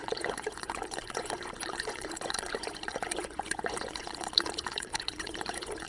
Rijecina river, Rijeka, Ruhr Mill
Rijecina river in a Summer time. location: ex industrial mill complex Ruhr (19. century.)
3 June 2009, 15:00